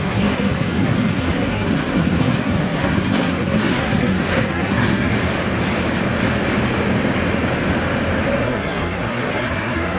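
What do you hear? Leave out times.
A train passing close by: a continuous rolling rumble of wheels on rails.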